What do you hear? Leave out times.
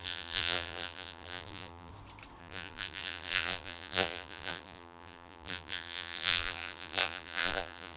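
Trading-card pack wrappers being torn and crinkled while cards are handled, in irregular bursts that come and go, with a few sharp snaps.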